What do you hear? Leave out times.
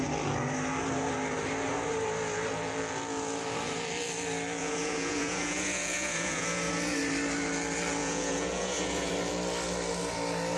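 Racing swamp buggy engines running hard at high revs as the buggies power through the water course.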